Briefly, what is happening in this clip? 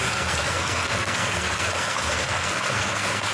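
Steady rain falling onto open water: an even hiss of countless drops, with scattered small patters of nearer drops hitting the surface.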